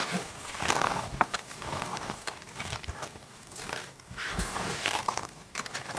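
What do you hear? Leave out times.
Eggshells packed with dry, unsoaked floral foam being crushed and crumbled between the fingers: irregular crackling and crunching of breaking shell mixed with the crumbling of the foam.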